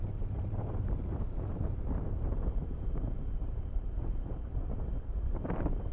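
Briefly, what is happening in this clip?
Motorcycle engine running at road speed, with wind rushing over the microphone.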